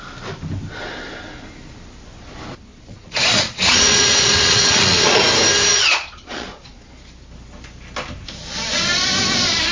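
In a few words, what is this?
drill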